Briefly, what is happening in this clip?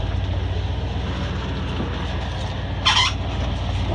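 Chevy K10 pickup on 38.5-inch Super Swamper TSL tires crawling along a dirt trail: its engine runs low and steady, with scattered small clicks and knocks.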